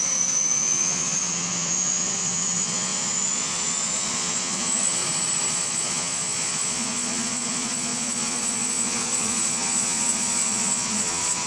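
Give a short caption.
Loud, steady high-pitched motor whine over a rushing hiss.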